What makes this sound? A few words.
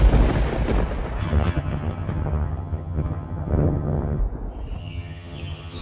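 boom, birds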